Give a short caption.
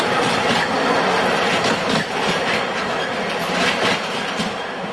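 A TU7 narrow-gauge diesel locomotive and its passenger coaches passing close by, the wheels clicking over the rail joints in a long run of irregular clacks.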